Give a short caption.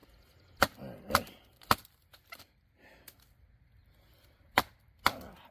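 A Survive Knives GSO 4.5 bushcraft knife in K890 steel chopping into a split green sapling stump.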